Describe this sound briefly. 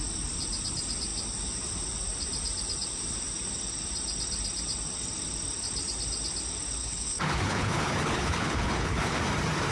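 Insects singing.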